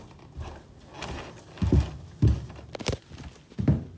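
Footsteps in heavy boots walking over a floor, with a few heavy thuds and a sharp click in the second half, then handling noise as the camera is picked up.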